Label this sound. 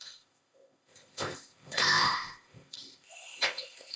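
hand tools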